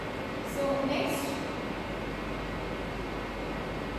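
Steady room noise, an even hiss with a low hum, with a short spoken fragment in a woman's voice about a second in.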